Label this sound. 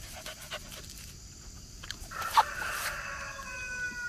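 dog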